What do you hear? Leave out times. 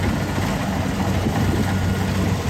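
Kubota DC-70 Plus combine harvester running as it cuts rice: the steady drone of its diesel engine and threshing machinery, with a low engine hum that swells and fades several times.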